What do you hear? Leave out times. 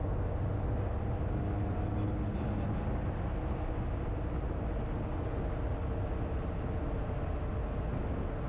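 Ferrari California's 4.3-litre V8 accelerating.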